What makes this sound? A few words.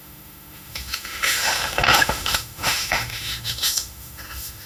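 handling noise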